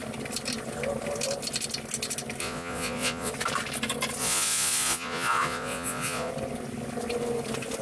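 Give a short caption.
Socket ratchet turning the cylinder-head bolts of a Volvo TD 100 diesel.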